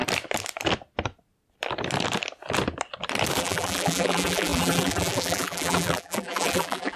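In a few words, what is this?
plastic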